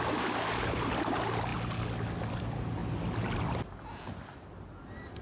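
Small waves gently washing at the shoreline of a very calm sea, with a louder swash about half a second in. The sound cuts off abruptly about three and a half seconds in, leaving only a faint background.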